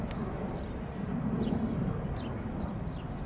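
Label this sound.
birds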